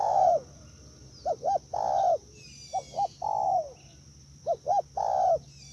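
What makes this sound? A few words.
dove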